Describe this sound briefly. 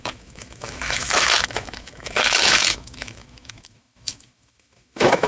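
Plastic wrapping on trading-card packs being torn open and crinkled by hand, in a series of short rustling bursts with quiet gaps between them.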